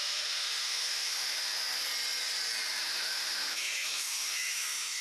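Angle grinder with a cutting disc running steadily through the steel exhaust pipe, cutting off the rear silencer. The tone of the cut changes about four seconds in.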